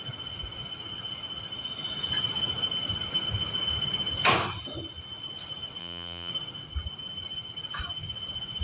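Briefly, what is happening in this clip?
Steady, high-pitched chorus of night insects.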